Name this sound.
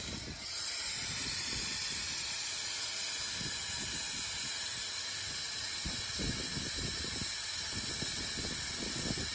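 hiss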